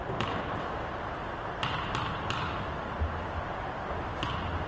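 Basketball play in a gym: steady background noise with scattered sharp smacks, three of them in quick succession about two seconds in, and low thuds of the basketball bouncing a little after three seconds.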